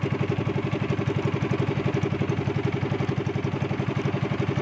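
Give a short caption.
Engine of a small motorised outrigger boat running steadily, with a fast even firing beat.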